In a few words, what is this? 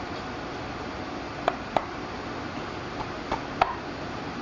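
seal installation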